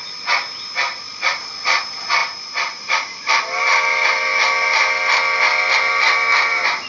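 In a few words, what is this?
model locomotive sound decoder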